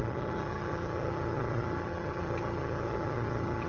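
Steady electrical hum with a stack of buzzing overtones, the kind of mains hum a recording setup picks up. A faint click comes about two and a half seconds in.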